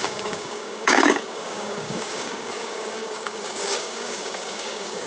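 Honeybees buzzing steadily around a Warré hive, with one sharp knock about a second in.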